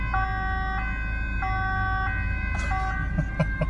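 Dutch police two-tone siren, switching between its two pitches about once a second, over a steady low engine rumble. A few short knocks near the end.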